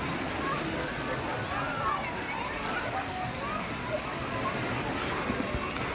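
Steady rush of running and splashing water in a shallow water-park pool, with a babble of children's voices and calls in the background.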